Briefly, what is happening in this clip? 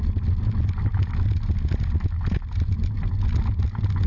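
Mountain bike rolling fast down a dirt flow track, heard through a bike-mounted action camera: loud, steady wind rumble on the microphone with constant rattling and knocks as the bike runs over the bumpy ground.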